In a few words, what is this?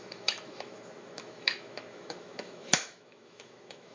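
clicks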